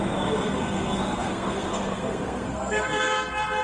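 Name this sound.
horn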